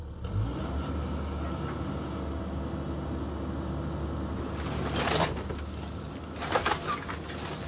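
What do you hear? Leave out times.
Caterpillar mini excavator's diesel engine running steadily under load as its bucket and thumb tear into an old wooden shed roof.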